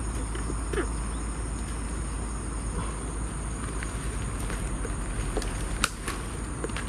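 Steady high-pitched insect chirring, with a few short sharp clicks from handling the hook and tool while unhooking a deep-hooked snakehead, the loudest click about five and a half seconds in.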